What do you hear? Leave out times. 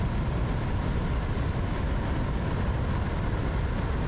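Loud, steady roar of Victoria Falls, the Zambezi's water plunging into the gorge.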